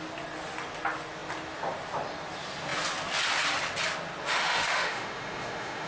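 Thin clear plastic sheet crinkling as it is lifted and folded over a paratha, in two short rustles, with one sharp slap or tap about four and a half seconds in, the loudest sound.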